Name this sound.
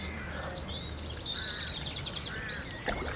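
bird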